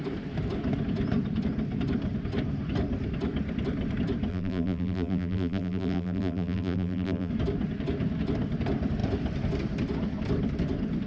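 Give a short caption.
A 7¼-inch gauge miniature steam locomotive running along its track, heard from right behind its chimney: a steady rumble of running noise laced with many small clicks from the wheels on the rails.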